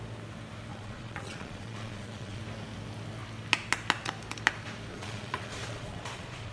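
Two wooden spatulas tossing stir-fried noodles in a pan, with a faint sizzle and a quick run of about six sharp clacks of wood against the pan about three and a half seconds in.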